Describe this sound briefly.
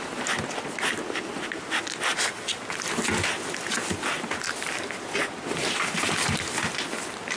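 Whippet puppies shuffling about on spread newspaper, with a hand handling them.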